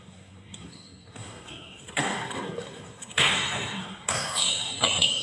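Badminton rally: rackets strike the shuttlecock in a quick exchange of about six sharp hits starting about two seconds in, with short squeaks of shoes on the court among them.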